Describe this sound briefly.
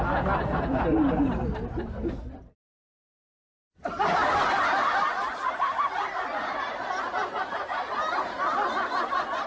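Laughter in two stretches.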